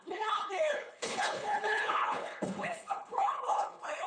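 Loud shouted speech, with a sharp smack about a second in, then a strained, shouting stretch.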